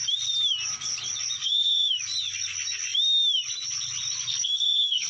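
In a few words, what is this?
bird call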